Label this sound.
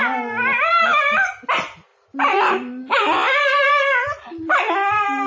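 dog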